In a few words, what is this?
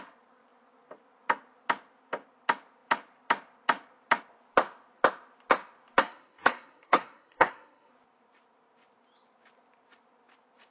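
hammer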